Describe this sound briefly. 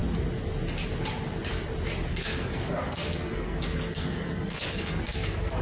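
Kitchen utensil work: a spatula and cookware give off a scattered run of light, irregular clicks and taps. A steady low hum runs underneath.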